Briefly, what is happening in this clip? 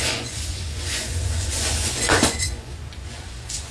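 Four short, sharp clicks and clinks of hard objects, the first and loudest with a brief high ring, over a low steady hum.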